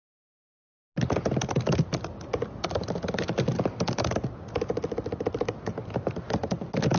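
Fast typing on a laptop keyboard: a dense run of key clicks that starts about a second in.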